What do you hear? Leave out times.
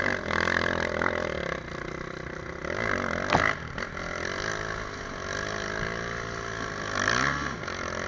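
Motocross motorcycle engine revving up and down as it tows a skier over snow, under a rough scraping of skis on the snow and ice.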